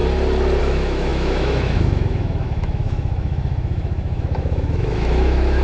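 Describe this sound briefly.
Yamaha Mio i 125 scooter's single-cylinder four-stroke engine running as the scooter rides off.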